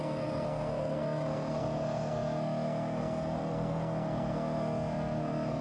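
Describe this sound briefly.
Several demolition derby cars' engines idling together, a loud, steady drone of overlapping engine tones.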